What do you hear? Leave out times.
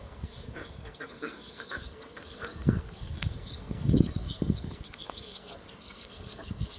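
Rough collie panting.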